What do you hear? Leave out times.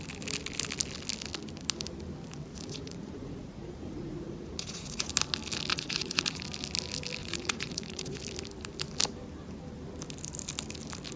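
Soft air-dry clay being dug into and torn apart with a small plastic fork-like tool in a plastic tub: fine crisp crackling and tearing.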